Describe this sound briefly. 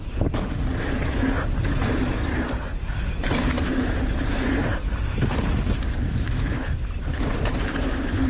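Mountain bike ridden fast down a dirt and gravel trail: tyres rolling and the bike rattling over the bumps, with wind rushing over the camera's microphone. Steady throughout, easing slightly for a moment a couple of times.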